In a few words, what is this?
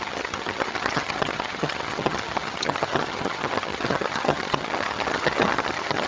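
rain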